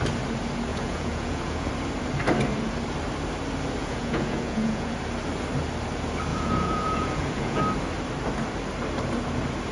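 Compact excavator's diesel engine running steadily under hydraulic load as its toothed drum attachment works the soil in the trench, with a sharp knock about two seconds in and scattered clicks. A thin high tone sounds briefly twice, about two-thirds of the way through.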